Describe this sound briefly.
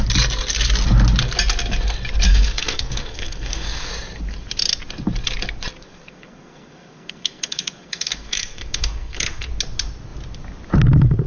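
Steel lifting chains and come-along hooks rattling and clinking as they are handled and hooked onto a diesel cylinder head, with many sharp metallic clinks and low handling bumps.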